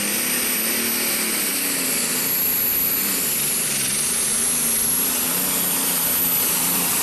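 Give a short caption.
John Deere Pro Stock pulling tractor's turbocharged diesel engine running under full load as it pulls the sled.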